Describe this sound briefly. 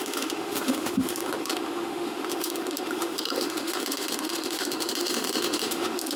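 Hand screwdriver tightening the four mounting screws of a CPU heatsink-and-fan cooler, with irregular small metal clicks and ticks over a steady low hum.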